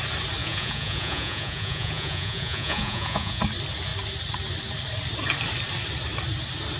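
Steady outdoor background noise: a low rumble and an even hiss, with a few faint clicks about three to four seconds in.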